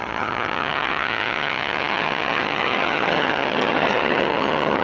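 Nine BAE Hawk T1 jets of the Red Arrows flying past in close formation: a broad jet-engine noise that builds over the first second and then holds loud.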